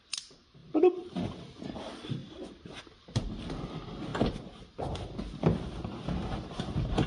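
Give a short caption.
Clunks, knocks and rustling as an aftermarket racing seat on its mounting bracket is manoeuvred into place over the car's floor mounts.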